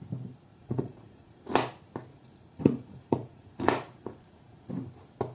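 Kitchen knife slicing through a peeled raw gourd onto a plastic cutting board: about a dozen sharp, uneven chops, a couple of them longer and wetter-sounding.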